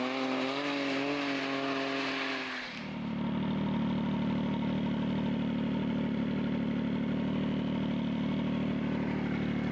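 Snowmobile engine running at speed, its pitch dipping and then holding steady. About two and a half seconds in it gives way to a Yamaha snowmobile's engine idling steadily close by.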